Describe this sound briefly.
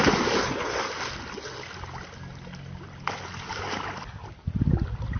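Water splashing and sloshing in several short bursts, with quieter stretches between.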